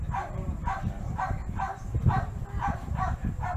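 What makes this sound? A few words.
animal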